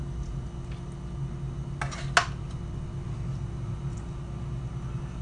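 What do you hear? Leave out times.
A metal utensil scraping and knocking against a frying pan as saucy sliced pork is scraped out onto a plate, with a few sharp clinks.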